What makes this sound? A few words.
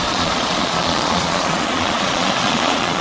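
creek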